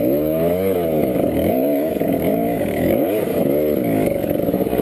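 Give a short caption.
Kawasaki dirt bike engine revving up and down over and over while climbing a rocky hill.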